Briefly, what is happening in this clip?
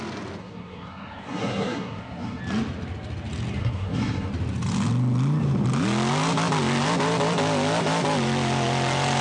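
Rock bouncer buggy's engine revving hard, its pitch rising and falling over and over as it is throttled up a steep dirt hill under load.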